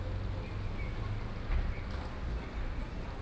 small Town, Next to the Market
Chihshang Township, Taitung County, Taiwan, 7 September 2014, 13:12